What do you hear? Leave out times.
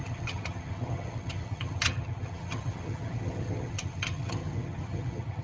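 A steady engine idling with a fast, even pulse, with scattered sharp metallic clicks of hand tools against engine parts.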